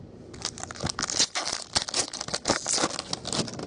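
Foil wrapper of a baseball card pack crinkling and tearing as the pack is opened, mixed with quick clicks of the cards being handled. It starts about half a second in and lasts about three seconds.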